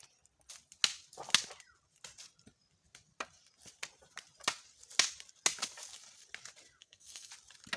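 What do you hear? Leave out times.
Fire of sticks and dry leaves crackling and popping.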